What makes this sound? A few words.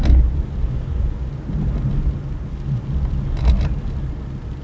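car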